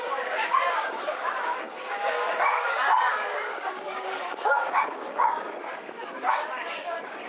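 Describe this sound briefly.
A small dog barking and yipping again and again while it runs an agility course, with a person's short called commands mixed in.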